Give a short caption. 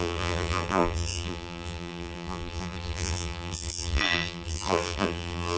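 Steel spoon stirring milk in a stainless steel saucepan, clinking and scraping against the pan a handful of times.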